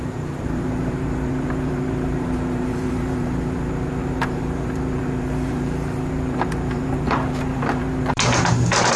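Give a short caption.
Vacuum suction-cup glass lifters being set on a window pane, a few single sharp clicks over a steady low hum.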